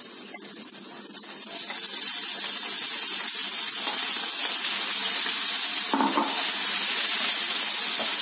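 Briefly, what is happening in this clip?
Canned mushrooms going into hot oil and sautéed onions in a frying pan.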